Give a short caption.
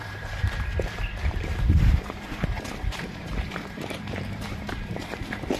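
Footsteps and knocks from a hand-held phone while walking, a run of scattered short clicks.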